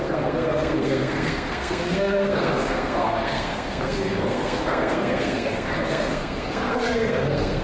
VTartsalon, Taipei - Exhibition Opening
Exhibition Opening, Sony PCM D50 + Soundman OKM II